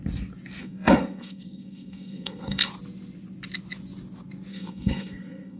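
A few faint, scattered clicks and scrapes of a small screwdriver tip picking at a rubber O-ring seated in an aluminum engine casing, over a faint steady hum.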